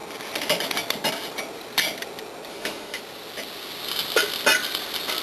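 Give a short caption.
Metal tongs clinking against a charcoal grill's grate and wire grill basket, in several short clusters of clatter over a steady hiss.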